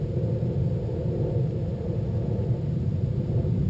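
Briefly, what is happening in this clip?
Steady low rumble with no distinct events, picked up by the weather-balloon payload's onboard camera microphone at high altitude.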